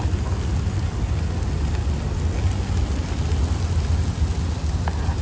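Shrimp, chicken and asparagus sizzling on a grill pan over a portable gas stove, under a steady low rumble. A few light clicks of metal tongs against the pan come near the end.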